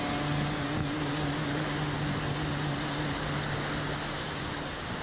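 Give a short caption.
Steady rush of high, muddy whitewater breaking and churning around a kayak running a rapid, heard close up from the boat.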